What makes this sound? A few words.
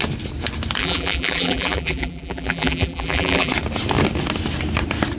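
seed packet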